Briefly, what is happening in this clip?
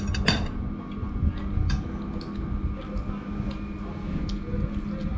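Metal spoons clinking and scraping on ceramic plates during a meal.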